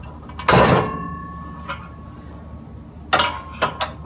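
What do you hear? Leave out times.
Scattered metal knocks and clanks from work on a car's exhaust pipe.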